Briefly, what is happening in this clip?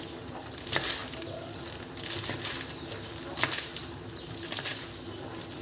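Knife cutting through a block of plastic-wrapped tempeh on a cutting board.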